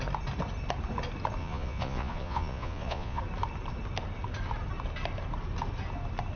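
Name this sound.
horse hooves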